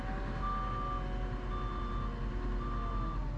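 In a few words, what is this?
backup alarm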